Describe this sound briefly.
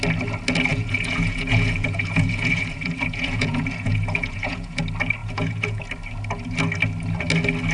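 Water splashing and slapping against the hulls of a Mini40 RC trimaran under sail through chop, heard close up from a camera mounted on the boat.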